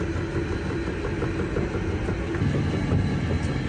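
A steady engine hum, with its pitch shifting about two-thirds of the way through.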